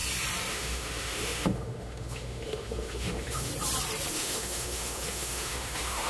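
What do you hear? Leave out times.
Handheld pistol-grip spray nozzle hissing as its water jet rinses a flatfish on a plastic cutting board.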